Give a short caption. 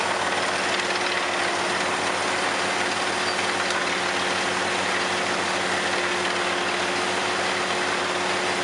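Tractor-powered wood chipper running steadily as scrub branches are fed into it by a crane grapple.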